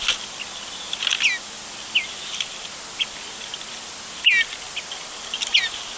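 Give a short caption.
Western bluebird calling.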